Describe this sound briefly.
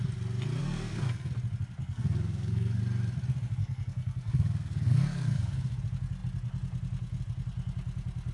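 Off-road side-by-side buggy engine running close by. It is throttled up and down several times in short rises and falls, as when crawling over rough ground.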